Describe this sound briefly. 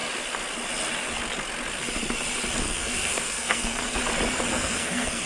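Mountain bike rolling along a dirt trail: steady hiss of tyres and wind.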